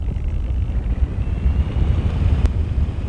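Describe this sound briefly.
Wind rushing over the on-board camera microphone of a Multiplex Easy Star RC plane in flight, a steady low rumble, with the faint hum of its electric pusher motor and propeller.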